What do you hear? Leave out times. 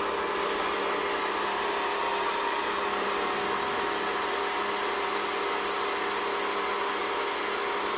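Electric high-pressure washer running steadily, its motor humming under the hiss of the water jet striking the window and brickwork.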